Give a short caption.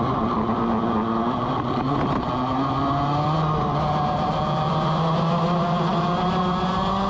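Vortex ROK GP 125cc two-stroke kart engine at racing speed, running loud throughout.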